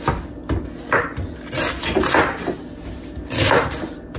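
Cabbage being chopped with a knife: four sharp chops roughly a second apart.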